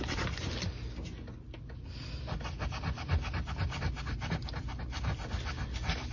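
Small green rubber eraser scrubbing back and forth on notebook paper in quick strokes, erasing erasable gel-pen ink, with a brief let-up about one and a half seconds in.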